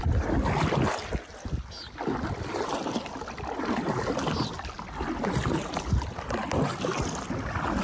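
Kayak paddle strokes dipping and splashing in the water in repeated surges, with wind noise on the microphone.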